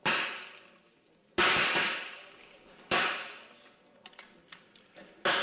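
.22 rimfire smallbore target rifles firing: four sharp shots, each trailing off in about a second of echo, with a few faint clicks between them.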